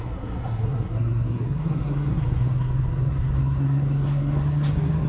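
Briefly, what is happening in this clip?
Semi truck's diesel engine running steadily while driving, with road noise; the engine note shifts up and down a few times.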